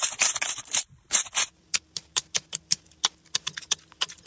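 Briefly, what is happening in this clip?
Hands squeezing and pressing slime.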